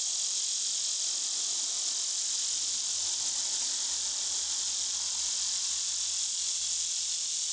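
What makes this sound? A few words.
cicada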